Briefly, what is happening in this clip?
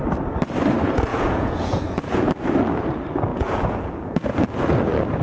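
Fireworks display of aerial shells bursting one after another: a dense, irregular run of bangs over a continuous din.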